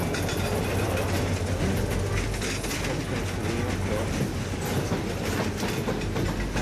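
Freight train cars rolling past close by: a steady rumble of wheels on rail with repeated clicks and clacks as the wheels cross the rail joints.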